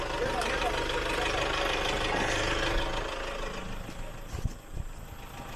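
A 4x4 pickup's engine running at low revs as it crawls over a log crossing, with heavy thuds about three seconds in and again near the end as the vehicle drops over the logs.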